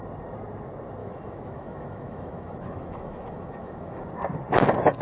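Steady engine and road noise heard from inside a car driving slowly, picked up by a dashcam. Near the end a loud, sudden noisy burst lasting about half a second.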